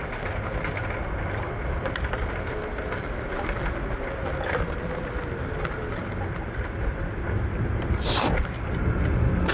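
Steady low vehicle rumble, with a couple of sharp clicks and a short hiss about eight and a half seconds in.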